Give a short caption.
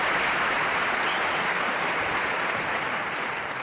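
Audience applauding.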